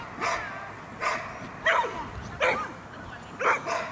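A small dog barking repeatedly: about five short, high barks, each less than a second apart.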